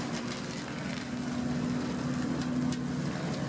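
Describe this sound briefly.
New Holland TM140 tractor's six-cylinder diesel running under load while its PTO spins a Shelbourne flail hedge-cutter head cutting verge grass: a steady mechanical hum with a noisy rush of flails and cut material and scattered brief clicks of debris.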